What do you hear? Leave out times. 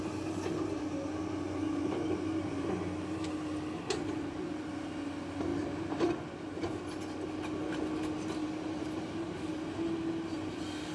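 JCB tracked excavator's diesel engine running steadily under working load as it digs and swings, its note wavering a little in pitch.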